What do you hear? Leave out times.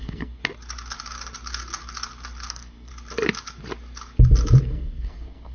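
Rapid runs of clicking from a speedcube being turned by hand, in two long spells. A few low thumps come in between.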